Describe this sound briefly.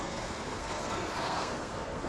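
Snowboard sliding down groomed snow: a steady scraping hiss of the board's base and edges, with wind rushing over the microphone from the ride.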